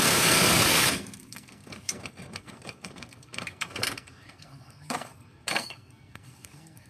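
Cordless impact wrench running in one loud burst that stops about a second in, loosening a nut on the front suspension arm. Scattered metallic clicks and knocks of tools and parts being handled follow.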